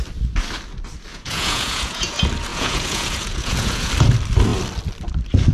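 Rummaging through rubbish in a dumpster: a long stretch of rustling and crinkling, with scattered clicks, clinks and knocks as items are moved about.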